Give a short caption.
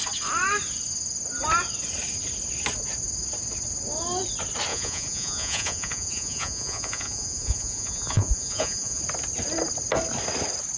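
Steady high-pitched insect drone.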